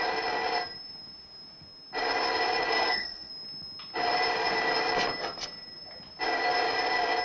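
An old wall-mounted telephone's bell ringing: four rings of about a second each, evenly spaced about two seconds apart.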